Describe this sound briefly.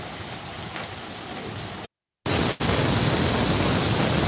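Bitter gourd slices frying in oil in an iron kadai.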